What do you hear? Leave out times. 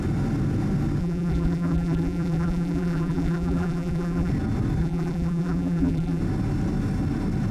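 Cabin noise of a Boeing 767-300ER in flight, heard inside the cabin ahead of the wing: a steady rush and drone from its General Electric CF6 turbofans and the airflow.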